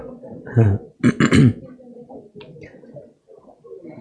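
A man's voice: a short "haan" about a second in, then a louder brief vocal sound, followed by faint low rustling.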